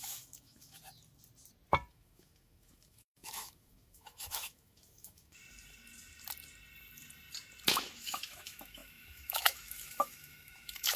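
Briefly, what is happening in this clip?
Scattered knocks, clicks and drips of irregular handling, a few of them sharp.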